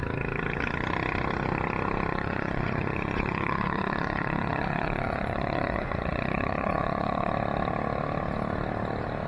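Many people shouting and calling at once in a steady crowd clamour.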